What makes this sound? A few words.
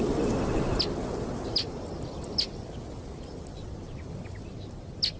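bird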